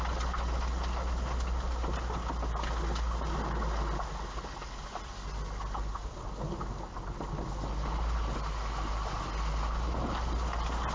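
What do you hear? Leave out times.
Vauxhall Astra Mk3 driving along a rough dirt track, heard from inside the cabin.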